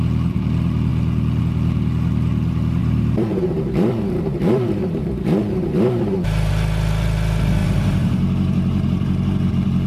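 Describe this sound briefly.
Kawasaki Ninja H2's supercharged inline-four revved through a Vandemon titanium full-system exhaust with the baffle fitted.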